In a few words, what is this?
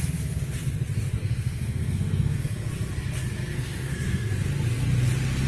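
cat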